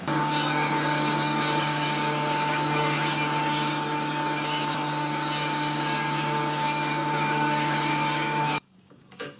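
Table saw running as a plywood panel is fed through it with a push block: a steady hum with a high tone, cut off suddenly near the end.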